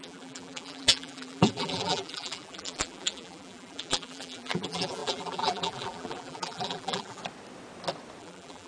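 Plastic parts of a small Transformers Generations Scoop action figure clicking and rubbing as it is handled, with a small partner figure pulled off and the robot's limbs set. Irregular sharp clicks, the loudest about a second in.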